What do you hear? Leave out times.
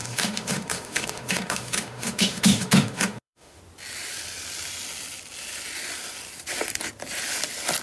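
Hands kneading, stretching and squeezing slime, making dense sticky crackling and popping clicks, with a few abrupt cuts between clips.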